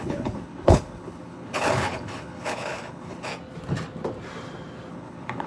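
Handling noise: a sharp knock about a second in, then rustling and small clunks as headphones are put on and a studio microphone boom arm is pulled into place.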